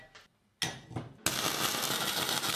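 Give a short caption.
Several short bursts of harsh, hissing power-tool work on steel, cut one after another.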